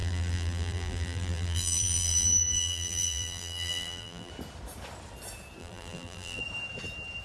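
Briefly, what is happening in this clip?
CSX freight train passing close by: the diesel locomotive's low engine rumble as it goes past.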